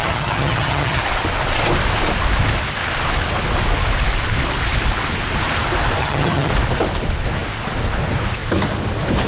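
Wind buffeting the microphone of a camera mounted low on an MC Scow sailboat's hull, over water rushing past the hull as it sails through chop. Several sharp splashes of spray hit the hull along the way.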